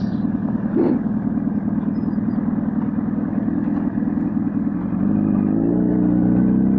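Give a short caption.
Motorcycle engine pulling away from low speed.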